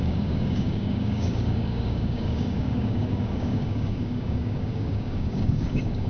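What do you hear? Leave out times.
Inside a Mercedes-Benz Citaro C2 K city bus on the move: its OM936 inline-six diesel and ZF automatic gearbox running under a steady drone, with small rattles and clicks from the cabin.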